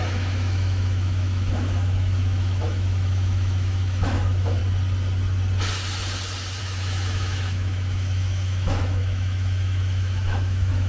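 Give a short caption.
C11 steam tank locomotive moving slowly.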